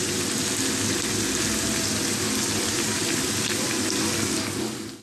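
Sliced onions frying in oil in a pan over a medium flame: a steady sizzle with a few faint pops as they are browned for a tempering. It cuts off abruptly near the end.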